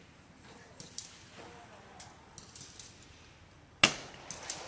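A single sharp gunshot with a short echoing tail about four seconds in, followed by a couple of light clicks; before it, only faint low background with a few soft clicks.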